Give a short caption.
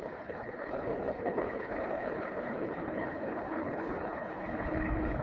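Double-stack intermodal freight train rolling away down the track: the steady rolling noise of its cars' wheels on the rails, with a thin steady high ring above it.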